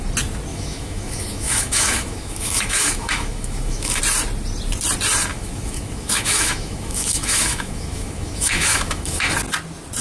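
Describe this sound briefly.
Kitchen knife slicing bell peppers into strips on a plastic cutting board.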